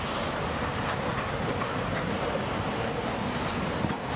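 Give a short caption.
Hiroshima Electric Railway (Hiroden) tram running slowly past at close range, its steel wheels clattering over the rail joints and pointwork of the terminal.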